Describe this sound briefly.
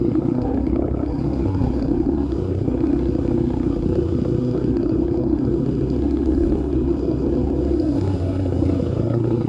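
Yamaha Raptor 700 sport quad's single-cylinder engine running on the trail.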